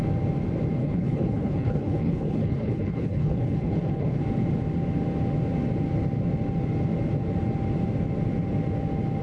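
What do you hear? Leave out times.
Boeing 777-300ER's GE90-115B turbofan engines at climb power just after takeoff, heard inside the cabin over the wing: a loud, steady low rumble with a constant whine on top.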